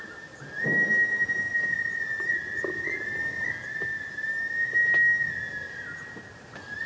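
Whistling: a slow line of long held high notes that slide gently up and down between pitches, with a short break near the end.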